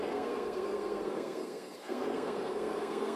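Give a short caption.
Simulated tank engine sound from the Heng Long Panther G RC tank's sound unit, a steady engine drone from its small speaker.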